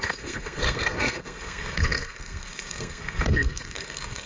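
Cold Steel pole axe striking the ice of a frozen pond: two hard impacts about a second and a half apart, with lighter cracks and crunches of ice between them.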